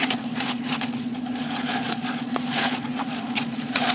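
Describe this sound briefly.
Pieces of cardboard toilet-paper roll being pushed by hand into a tissue-wrapped cardboard tube: irregular rustling, crinkling and small scraping clicks, over a steady low hum.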